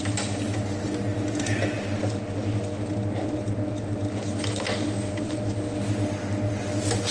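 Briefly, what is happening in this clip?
Steady machine hum, like a fan or motor running, holding several fixed tones throughout.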